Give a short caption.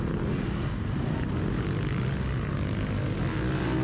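Several off-road dirt bike engines revving hard, one close behind another, their pitch rising and falling with the throttle.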